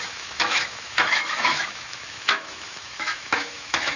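Metal spatulas scraping and tossing tomatoes, olives and peppers across a steel flat-top griddle, with repeated short scrapes every half second to a second. Underneath, the vegetables sizzle steadily in butter.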